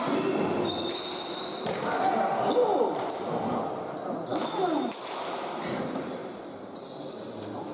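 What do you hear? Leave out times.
Hand-pelota ball struck by bare hands and smacking off the court walls and floor in a rally.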